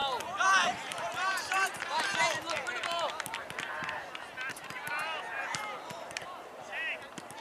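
Several voices of players and spectators shouting and calling out across a soccer field, overlapping and too far off to make out words, loudest about half a second in. A few sharp knocks are scattered among them.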